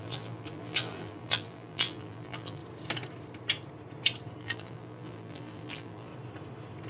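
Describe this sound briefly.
A person chewing and biting into a crispy fried chicken burger up close, with many short crunching clicks over a steady low hum.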